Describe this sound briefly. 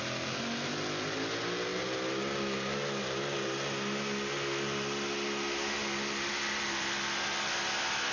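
Super modified four-wheel-drive pulling truck's engine at full throttle on a pull.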